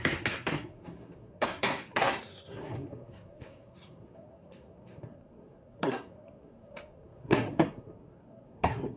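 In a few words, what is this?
hammer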